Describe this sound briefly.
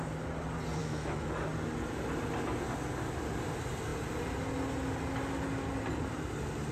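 Caterpillar 330D hydraulic excavator's diesel engine running steadily as the machine works, with a few faint knocks.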